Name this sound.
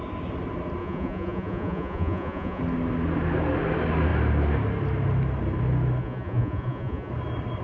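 background noise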